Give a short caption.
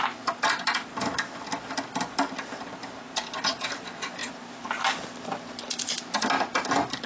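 Irregular small clicks, taps and scrapes of a steel bolt, nut and drill bit being worked into a 3D-printed plastic bracket on an aluminium-rail printer frame by hand.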